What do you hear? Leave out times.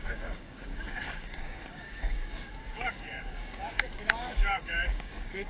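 Indistinct voices of other people talking in the background.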